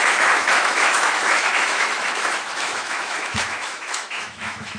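Audience applauding, loudest at first and gradually fading.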